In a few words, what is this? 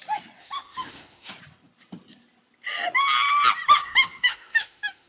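laughter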